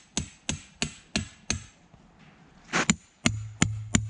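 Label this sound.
knocking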